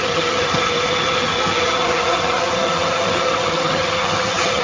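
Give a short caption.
Hoover vacuum cleaner running steadily with a constant motor whine, cleaning up a test mess on a carpet through its hose and wand, with a few brief clicks and rattles of debris.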